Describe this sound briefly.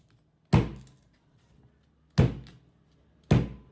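A large kitchen knife chopping through the stem ends of fresh corn ears onto a wooden cutting board.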